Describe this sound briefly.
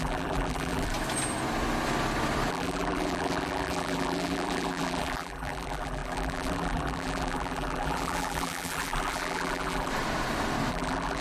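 1969 VW Beetle's air-cooled flat-four engine pulling the car up through the gears, heard from inside the cabin with road noise.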